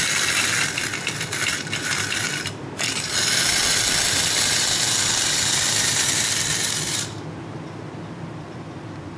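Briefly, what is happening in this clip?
Clockwork mechanism of a tin wind-up pig toy whirring and rattling as it walks.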